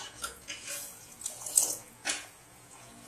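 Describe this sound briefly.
Steel ladle stirring and scooping hot sugar syrup in a steel pot: irregular scrapes, light clinks and pouring.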